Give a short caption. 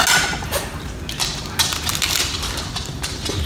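Crisp tostada shell cracking and crunching in short, irregular snaps as it is handled and bitten into.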